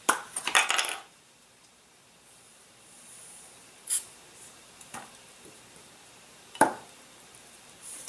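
Scattered small clicks, rattles and knocks from handling tools and light wooden model parts on a workbench, with a short hiss from an aerosol spray can about halfway through. The loudest is a sharp knock near the end.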